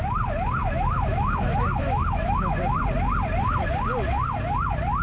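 Ambulance siren wailing in a fast, even up-and-down sweep, about two and a half sweeps a second, over a low engine rumble from traffic.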